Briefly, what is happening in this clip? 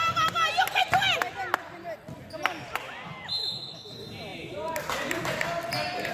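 A basketball bouncing on a hardwood gym floor.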